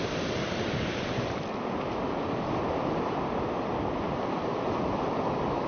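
Steady rush of sea surf, mixed with wind blowing over the microphone.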